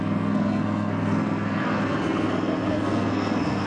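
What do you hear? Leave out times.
Road traffic passing close by: a city bus and a car going past.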